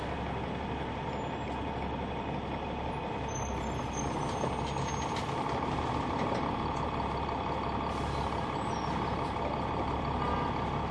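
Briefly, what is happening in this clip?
Caterpillar C9 ACERT diesel engine of a 2004 Neoplan AN459 articulated transit bus running steadily, heard from the rear seats inside the bus.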